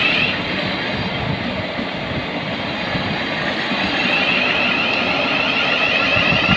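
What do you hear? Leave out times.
Thameslink Class 700 electric multiple unit running along the platform: a continuous rumble of wheels on the rails.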